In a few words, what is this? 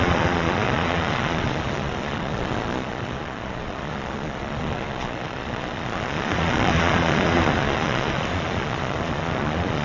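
ocean waves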